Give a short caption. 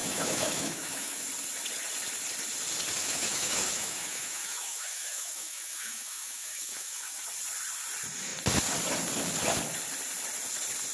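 Hypertherm air plasma torch on a CNC water table cutting steel plate: a steady hiss of air and arc that swells and eases.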